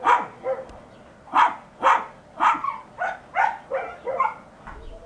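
A dog barking in a run of short, sharp barks, about a dozen at uneven spacing, which stop about four and a half seconds in.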